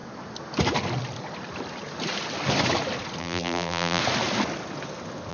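Sea water sloshing and splashing around a small boat, with a sudden sharp splash just under a second in and a louder rush of water from about two seconds until nearly five.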